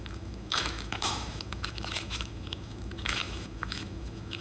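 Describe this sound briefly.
Hands handling and tearing soft clay pieces over a tray of slime and beads.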